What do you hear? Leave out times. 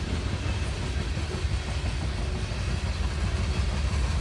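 Coal hopper cars of a freight train rolling past: a steady, low rumble of steel wheels on the rails that does not let up.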